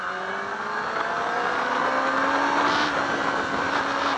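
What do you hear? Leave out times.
Yamaha R6 sport bike's inline-four engine under a rider's lapping, heard from the handlebars with wind rush over the microphone. The revs fall while braking into corners and climb while accelerating out.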